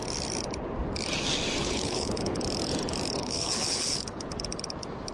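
Fishing reel ratcheting under the pull of a hooked fish, its drag set fairly tight. The rattle grows louder from about a second in and eases off after about four seconds.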